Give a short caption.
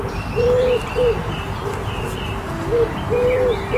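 A pigeon cooing in repeated low phrases of long and short coos.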